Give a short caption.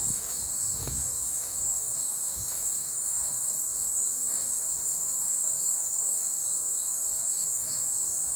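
A steady, high-pitched chorus of insects.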